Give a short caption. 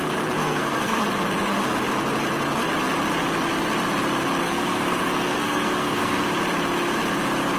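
Sense Hobby ESS-One engine-sound module playing a simulated V8 through the RC buggy's onboard speaker, its pitch rising and falling several times as the throttle changes. Under it runs a steady hiss of the tyres and drivetrain on asphalt.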